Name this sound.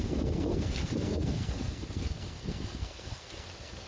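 wind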